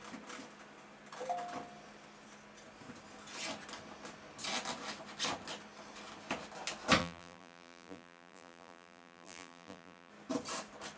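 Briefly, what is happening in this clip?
Hands fitting a small LED ceiling puck light: scattered rustles, scrapes and light plastic clicks of the fixture and its wires being handled.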